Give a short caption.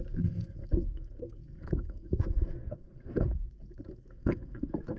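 Muffled water sloshing and gurgling heard through a camera held underwater, with frequent irregular clicks and knocks.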